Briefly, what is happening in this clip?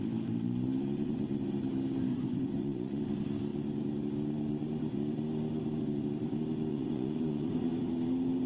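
Several air-cooled inline-four Honda CB motorcycle engines running together at idle, with the revs blipped up and dropping back a few times.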